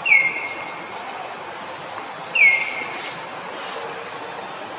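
Steady, slightly pulsing high-pitched drone of insects, with a bird's whistled call repeated three times about two and a half seconds apart. Each call drops quickly in pitch and then holds briefly.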